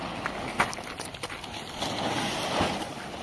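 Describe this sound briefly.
Gusty wind rushing over the microphone, swelling and fading, with a few faint sharp clicks.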